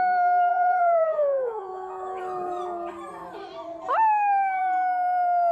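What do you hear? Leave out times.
Canine howling.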